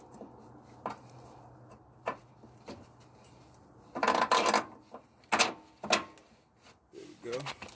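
Suspension parts being handled and worked back into place by hand: a few sharp clicks, a short scraping rustle in the middle, then two sharp knocks.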